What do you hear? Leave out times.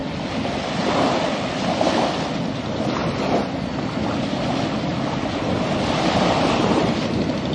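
Sea surf.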